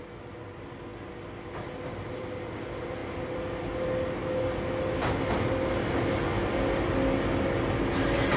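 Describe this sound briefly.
Cab noise of a Siemens EuroSprinter class 120 electric locomotive running with a heavy freight train over a steel truss bridge: a steady rumble with a constant motor whine.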